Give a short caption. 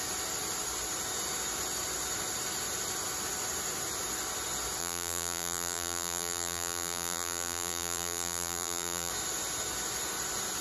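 Cordless drill motor running steadily at constant speed, spinning a homemade wooden centrifuge rotor: an even whir with a few steady tones that does not change.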